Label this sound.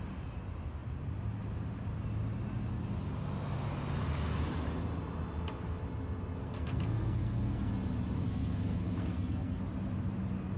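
traffic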